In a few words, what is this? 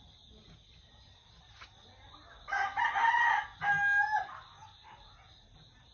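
rooster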